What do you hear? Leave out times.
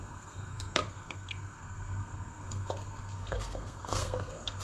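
A metal ladle clinking against a steel pot and a ceramic bowl as a milky liquid is ladled and stirred, with light sloshing.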